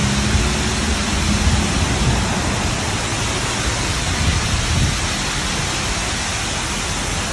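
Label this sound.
waterfall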